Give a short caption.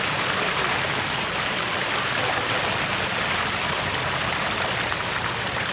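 Steady splashing and rushing of shallow floodwater on a street as it is moved through.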